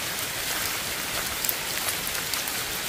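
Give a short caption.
Light rain falling.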